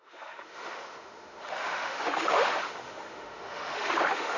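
Rushing, splashing water that swells twice, loudest about two and a half and about four seconds in.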